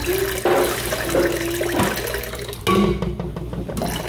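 Pineapple juice pouring from a can into a glass jar of punch, a steady splashing fill. Two sharp knocks cut in, one under a second in and a louder one about three seconds in.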